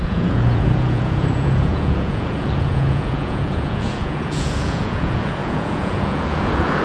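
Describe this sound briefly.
City street traffic: a steady rumble and hiss of vehicles running past.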